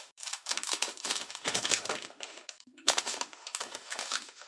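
Plastic snack wrapper crinkling and rustling in irregular bursts as it is cut open with scissors and handled, with short pauses.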